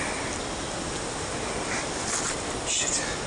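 Steady, quiet riverside background hiss, with a few brief soft water splashes in the second half as a Murray cod is lowered back into the river shallows.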